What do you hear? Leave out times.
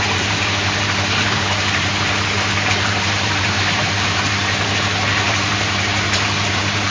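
Steady rushing and gurgling of water churning into a koi pond, with a constant low hum underneath.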